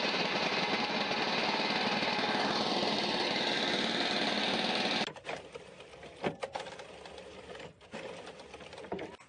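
Brick-paving machine running with a loud, dense, fast rattle as bricks clatter down its steel chute. About five seconds in it stops abruptly, and a quieter stretch follows with a few separate sharp clacks.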